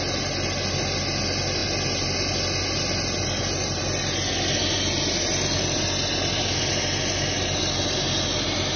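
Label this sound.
spray gun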